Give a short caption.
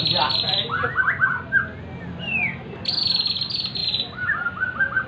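Bornean white-rumped shama singing. It gives two bursts of fast, buzzy high trills and runs of rapid repeated chirps, the prenjak-imitating volleys that shama keepers call 'tembakan prenjak'.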